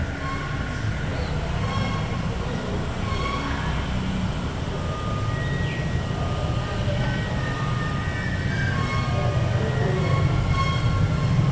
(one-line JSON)
{"title": "Fundación El Boga. Mompós, Bolívar, Colombia - El patio de El Boga", "date": "2022-04-17 14:25:00", "description": "En la tarde, desde una hamaca en el patio colonial, se escuchan los pájaros y los sonidos distantes de carros y música.", "latitude": "9.24", "longitude": "-74.42", "altitude": "20", "timezone": "America/Bogota"}